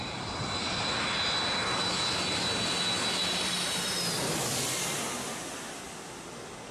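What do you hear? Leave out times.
Twin-engine jet airliner on final approach passing low overhead with gear down.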